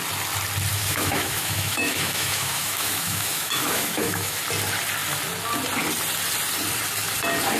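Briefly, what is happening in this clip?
Chicken pieces in thick masala sizzling in a metal kadhai while being stirred with a steel spoon.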